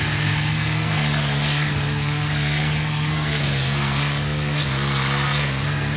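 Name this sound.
power tool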